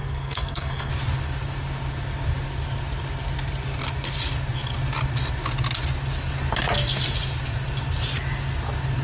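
Scissors cutting a strip of printed paper: a handful of separate sharp snips and clicks, the loudest about three-quarters of the way through.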